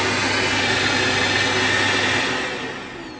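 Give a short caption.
Shark PowerDetect Pet vacuum cleaner running with a steady whine and rush of suction, with brief crackles as grit and dust are sucked off the stair carpet.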